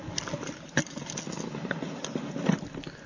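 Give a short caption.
Irregular light clicks and knocks, the handling noise of a just-caught smallmouth bass being swung aboard an inflatable raft and gripped by the lip.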